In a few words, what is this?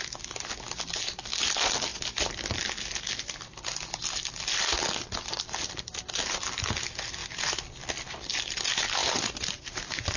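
foil wrapper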